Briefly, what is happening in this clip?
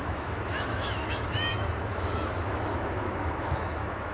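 Distant shouts and calls from rugby players and spectators, with a steady low rumble underneath.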